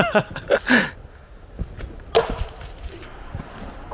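Thrown tomahawks or chipping hammers striking wood: two sharp thuds about two seconds apart. A short voice and a couple of light knocks come near the start.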